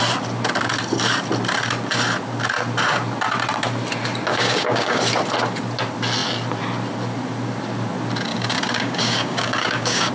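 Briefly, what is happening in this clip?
Scissors snipping through kraft pattern paper in irregular runs of short, crisp cuts.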